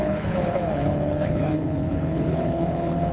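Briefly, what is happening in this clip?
Drag-racing cars revving and accelerating hard, engine pitch climbing and falling over and over as different cars run.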